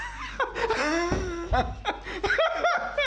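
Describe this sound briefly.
People laughing loudly, in bursts.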